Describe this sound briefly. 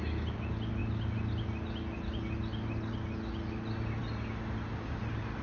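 A steady low motor hum.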